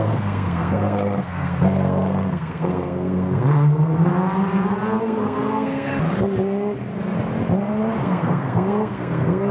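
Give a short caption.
Rally cars on a gravel track, engines revving up and dropping back again and again through gear changes, with more than one car audible at once.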